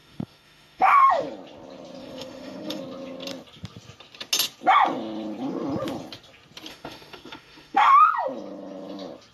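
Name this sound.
dog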